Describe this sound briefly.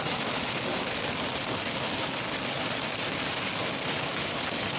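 Heavy hailstorm: hail and rain pelting a paved street and the walls around it in a dense, steady hiss that holds at one level throughout.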